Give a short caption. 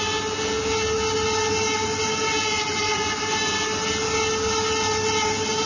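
Multi-head CNC wood router running, its router spindle motors giving a steady whine as the bits carve relief patterns into wooden panels.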